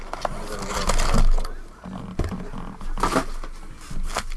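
Foil trading-card packs crinkling and being handled out of a cardboard hobby box, with a few light knocks as packs and box are set down on the table.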